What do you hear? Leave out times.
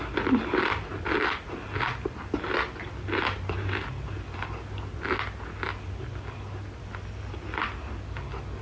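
Close-up chewing of dry cornstarch chunks.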